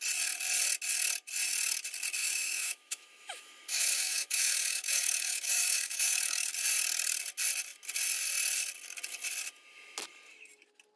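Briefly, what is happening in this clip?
Gouge cutting a spinning eucalyptus burl on a wood lathe: a hissing cut full of rapid clicks over the steady whine of the lathe, the clicks typical of an interrupted cut on an uneven live-edge blank.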